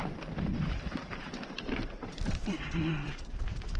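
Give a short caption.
Mountain bike descending a rough dirt trail: steady rumble of tyres and wind on the microphone, with scattered clicks and knocks as the bike rattles over rocks, and a few brief voice sounds from the rider.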